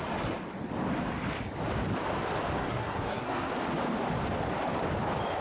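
Sea water rushing along the hulls and wake of a catamaran under sail, a steady wash with slight swells in loudness, mixed with wind blowing over the microphone.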